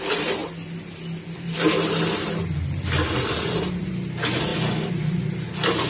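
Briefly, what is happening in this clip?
A water buffalo being milked by hand.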